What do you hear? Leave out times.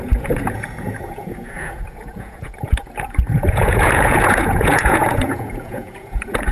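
Scuba diver breathing through a regulator underwater, recorded close up.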